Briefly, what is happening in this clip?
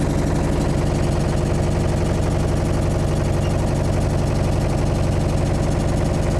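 A motorboat's engine running steadily at a constant speed, an even drone with a fast, regular beat that never rises or falls.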